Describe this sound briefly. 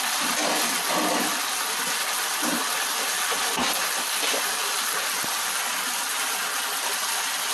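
Chicken breast and mung bean sprouts sizzling in a stainless steel frying pan, a steady hiss, with a few knocks and scrapes of a metal spatula against the pan.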